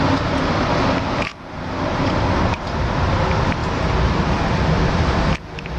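Steady rushing background noise of an indoor shooting range, with no gunshots. It dips briefly twice, about one and a half seconds in and near the end.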